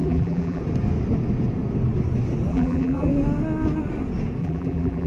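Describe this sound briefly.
Mitsubishi Mirage on the move, heard from inside the cabin: a steady rumble of engine and road noise.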